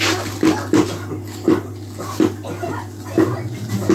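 A toddler clomping across a hard laminate floor in oversized adult shoes: about five uneven knocks of the big shoes hitting the floor.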